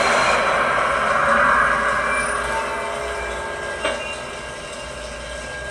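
A shower running: a steady hiss of spraying water that slowly fades, with a faint click about four seconds in.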